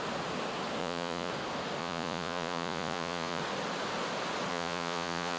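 River water rushing steadily over a low stone weir and its rocks.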